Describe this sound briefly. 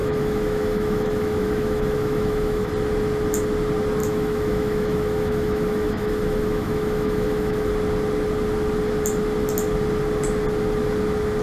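A faint, steady single-pitched hum that holds one pitch throughout, with a few faint, brief clicks scattered through it.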